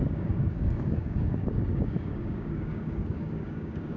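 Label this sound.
jet engine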